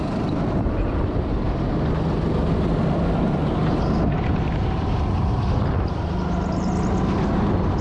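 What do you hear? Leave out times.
Go-kart engine running hard through a lap, its pitch rising and falling again and again as the kart accelerates and slows.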